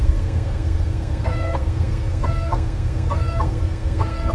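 Kudo3D Titan 1 resin printer's Z-axis motor making short moves of the build platform: four brief whines with sharp starts and stops, about a second apart, beginning about one and a half seconds in, over a steady low hum.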